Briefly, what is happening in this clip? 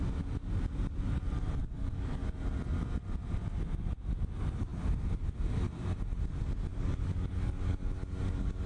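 BMW F800 GS parallel-twin engine running steadily at road speed, its pitch dipping and rising gently with the throttle through the bends, under a heavy low rush of wind noise on the bike-mounted microphone.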